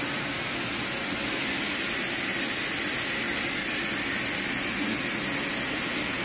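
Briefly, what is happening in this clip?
Hot air welding machine running steadily, its hot air blower giving an even rushing hiss with a thin high whine over it.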